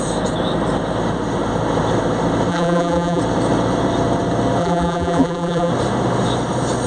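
Steady engine and tyre-on-road noise inside the cabin of a car driving at an even speed.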